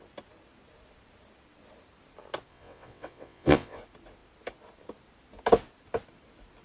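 Cardboard jigsaw puzzle pieces being handled on a table: scattered light clicks and taps as pieces are picked up, set down and pressed together, with two louder knocks a little past the middle.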